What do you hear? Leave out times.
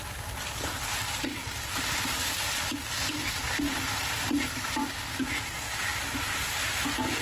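Chopped eel pieces sizzling in a hot steel wok with fried palm sugar and garlic.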